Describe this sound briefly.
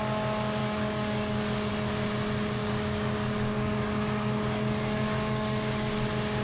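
Claas Lexion 8900 combine harvester working under load in grain: a steady engine drone at an even pitch mixed with the rushing noise of the threshing machinery.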